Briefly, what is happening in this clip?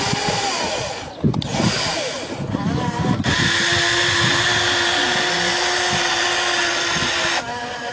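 Small electric gear motors of a toy RC excavator whining as it drives its tracks and works its arm. The whine comes in stretches that start and stop, sometimes stepping up or down in pitch.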